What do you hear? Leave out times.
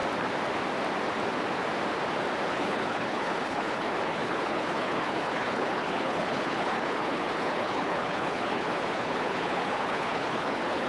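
Steady rushing of flowing water, an even unbroken hiss that holds at one level throughout.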